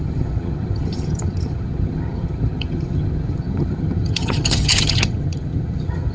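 Clear plastic wrapping crinkling in a short cluster of crackles about four seconds in, over a steady low rumble.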